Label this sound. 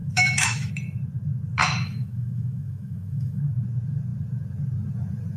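glass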